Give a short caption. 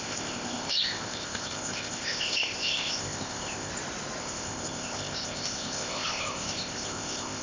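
Yellow-wattled lapwing calls.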